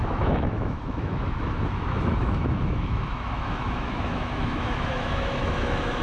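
Large coach's diesel engine idling: a steady low rumble, with a faint hum coming in about halfway through.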